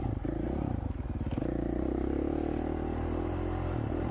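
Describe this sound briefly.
KTM 450 XC-F dirt bike's single-cylinder four-stroke engine running steadily under load on single track, its revs rising and falling with the throttle.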